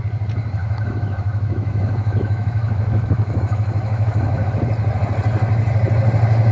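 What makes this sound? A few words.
train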